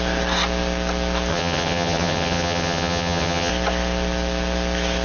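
A faint, steady electrical hum with a handful of light ticks as multimeter test probes and thin tonearm wires are handled during a continuity check.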